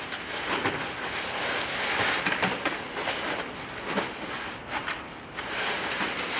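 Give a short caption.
Ice cubes rustling, crunching and clattering in a plastic wading pool as a polar bear cub rolls, paws and digs through them, rising and falling in uneven swells.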